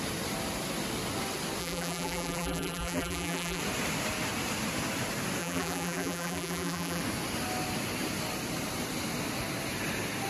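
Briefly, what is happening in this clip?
Steady rushing and splashing of a small waterfall, a thin stream falling about 13 m over rock into a plunge pool.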